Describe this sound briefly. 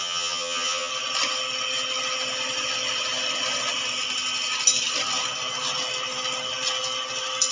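Electric hand mixer running steadily at one speed, its wire beaters whipping egg whites in a stainless steel bowl, with scattered light clicks throughout.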